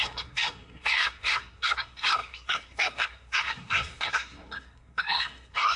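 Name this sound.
dhole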